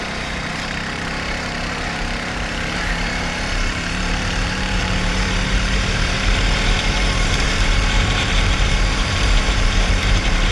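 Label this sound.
ATV engine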